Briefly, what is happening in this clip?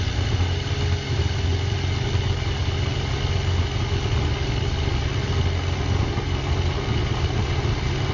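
Cirrus SR22's six-cylinder piston engine and propeller running steadily at full takeoff power, with a low rumble from the wheels rolling on cracked asphalt.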